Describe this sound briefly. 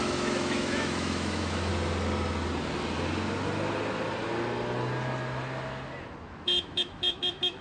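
Small car's engine running as it pulls away.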